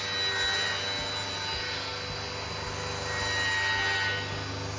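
A 10-inch, 3 HP induction-motor table saw (WTS250LT) ripping a board along the fence: steady motor hum under the blade's cutting noise, which swells about three to four seconds in.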